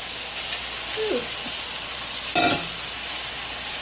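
Ground beef, onions and frozen mixed vegetables sizzling in a skillet as they are stirred. A steady frying hiss, with a single loud, sharp clank about two and a half seconds in that rings briefly.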